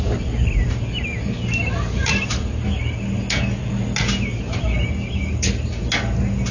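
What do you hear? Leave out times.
Metal kitchen tongs clicking and tapping as sea bass fillets are picked off a plate and laid on a flat-top griddle: sharp, scattered clicks.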